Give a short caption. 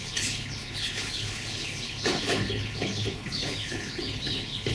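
Painting knife working oil paint onto a stretched cotton canvas: irregular scraping and dabbing strokes.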